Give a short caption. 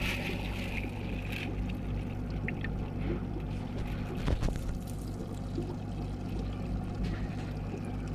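Steady low hum and trickling water from a home aquarium, broken by scrapes and knocks of handling against the tank.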